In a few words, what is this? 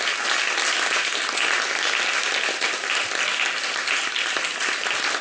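applause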